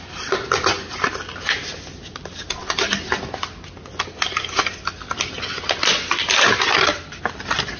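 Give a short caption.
Stiff white wrapping paper rustling and crackling as hands unfold it from a small gift box, in many short, crisp crackles.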